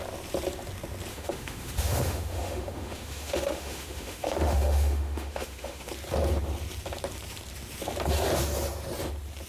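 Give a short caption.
Dehydrated gym chalk, soaked with dishwasher tablets and dried, crushed and crumbled between bare hands.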